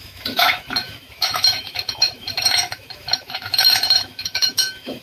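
A tall drinking glass clinking in a rapid run of light taps, starting under half a second in, each tap ringing briefly at the same few pitches.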